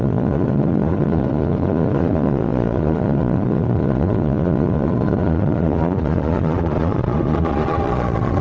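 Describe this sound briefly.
Wind rushing over a helmet-mounted microphone on an electric dirt bike at highway speed, under the motor's steady high whine.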